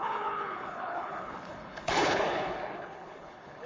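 A single black-powder musket shot about two seconds in: one sharp crack whose echo trails off among the trees for over a second.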